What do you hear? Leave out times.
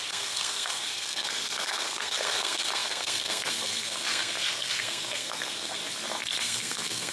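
Potato pieces deep-frying in hot oil: a steady sizzle thick with small crackling pops.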